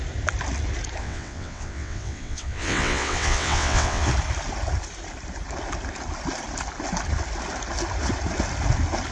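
Wind buffeting the microphone over calm sea water washing gently at a pebble shore, with faint scattered splashes.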